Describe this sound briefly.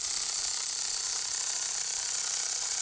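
Mamod TE1a live-steam toy traction engine running under its own steam, towing a loaded wagon. Its steam exhaust and works give a steady, rapid mechanical chuffing with a strong hiss.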